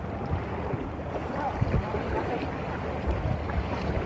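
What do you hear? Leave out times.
Swollen river in flood rushing and churning steadily, a continuous roar of fast water, with a few low bumps on the microphone.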